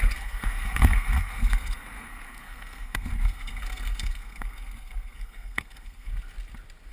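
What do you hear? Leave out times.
Downhill mountain bike ridden fast over a dirt forest trail: tyres running over the ground and the bike rattling and knocking over bumps, with wind rumbling on the GoPro's microphone.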